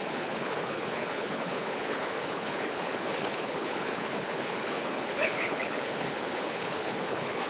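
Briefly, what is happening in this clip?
River rapids: water rushing steadily over and around boulders.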